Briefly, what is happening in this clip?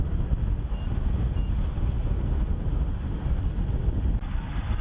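Kubota DC108X combine harvester's diesel engine running steadily at working speed, a constant hum with a loud rushing noise over it.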